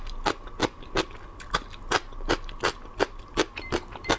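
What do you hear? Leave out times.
Close-miked crisp crunching and chewing of gongcai (stem lettuce strips), a dense, continuous run of crunches.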